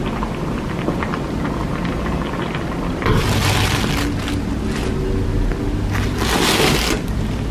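Tissue paper rustling and crinkling as a parcel is unwrapped by hand, in two bursts about three and a half and six and a half seconds in, over a low steady room hum.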